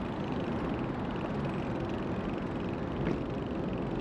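Steady noise of riding a bicycle beside a city road: traffic and wind, with no single sound standing out and a faint click about three seconds in.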